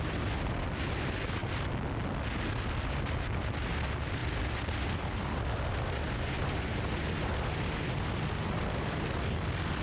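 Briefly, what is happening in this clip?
KTM Duke 125's single-cylinder engine pulling as the motorcycle accelerates to about 100 km/h, under heavy wind rush on the camera microphone.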